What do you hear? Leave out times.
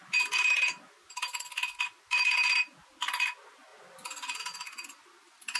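Runs of quick, light hammer taps on a wire ring fitted over a steel ring mandrel, the mandrel ringing with a clear metallic tone under each run. There are about a dozen short runs with brief pauses between them, as the ring is shaped and worked up to size on the mandrel.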